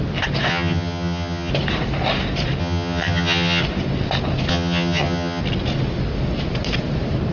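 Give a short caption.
Campfire crackling.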